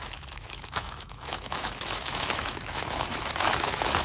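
Clear plastic bag crinkling as hands press and shift the dolls packed inside it, in irregular crackles that grow louder near the end.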